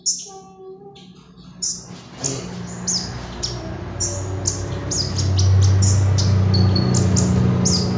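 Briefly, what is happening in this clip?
Caged kolibri ninja sunbird singing busily.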